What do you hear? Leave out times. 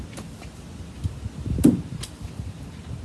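A lacrosse ball being tossed and caught in the head of a lacrosse stick over and over.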